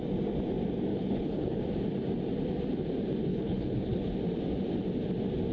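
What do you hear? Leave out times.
A steady, loud rushing roar with no breaks or rhythm.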